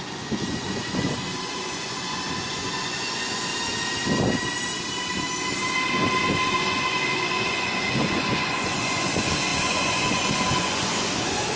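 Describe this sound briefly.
Hitachi Rock (ETR 521) double-deck electric train pulling away, its traction motors whining and the whine slowly rising in pitch as it gathers speed, with irregular low thuds of wheels over rail joints.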